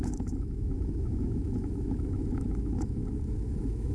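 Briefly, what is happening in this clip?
Steady low wind rumble on the microphone of a camera carried on a moving bicycle, with faint light rattles scattered through it.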